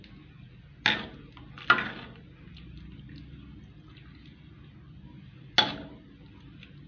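A metal ladle stirring and scooping clear soup in a metal pot, clinking sharply against the pot three times, with faint sloshing of the broth.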